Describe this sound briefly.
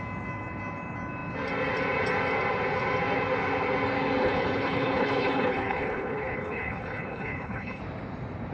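Locomotive air horn on KCS SD70ACe 4006 sounding two long blasts as the train approaches the grade crossing.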